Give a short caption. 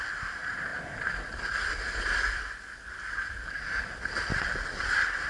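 Sliding down packed snow.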